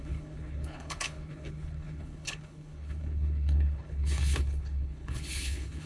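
Hands handling DJI FPV Goggles V2 and their cardboard box: scattered light clicks and taps from the goggles' plastic body, and a brief rustle of cardboard about five and a half seconds in, over a steady low hum and rumble.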